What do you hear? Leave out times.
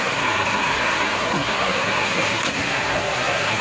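Pickup-truck assembly-line floor noise.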